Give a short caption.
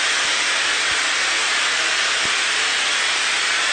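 Spray gun on a thick hose spraying wall filler (spackle) onto a wall: a loud, steady hiss with a faint low hum underneath.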